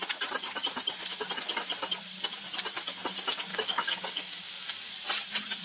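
Groundnuts frying in hot oil in a stainless steel kadai, a steady sizzle with dense crackling, as a metal spatula stirs them, scraping and clicking against the pan. They are being fried until golden brown.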